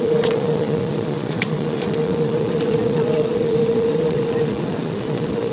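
Cabin noise inside an Embraer 175 regional jet while taxiing: a steady rush from the idling engines and air system, with a constant mid-pitched hum through it and an occasional faint click.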